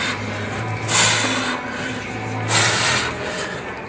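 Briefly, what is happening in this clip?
A woman's forceful exhales through pursed lips, one hissing breath with each rep as she curls a heavy 70-pound dumbbell.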